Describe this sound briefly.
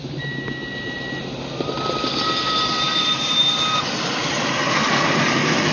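A 7¼-inch gauge miniature train passes close by, the noise of its wheels on the track swelling and fading.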